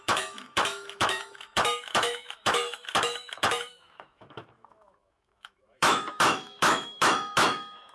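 Lever-action rifle firing a rapid string of about ten shots, each answered by the ring of a struck steel target. After a pause of about two seconds, a second quick string of revolver shots rings the steel again.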